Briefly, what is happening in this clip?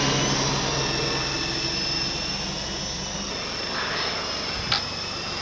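Flying Gadgets T43 coaxial RC helicopter in flight: a high motor and gear whine whose pitch wavers up and down as the throttle changes, swelling louder several times as it comes closer.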